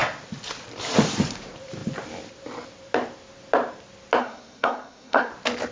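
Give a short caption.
A metal spoon working thick soap batter in a paper-lined wooden mold.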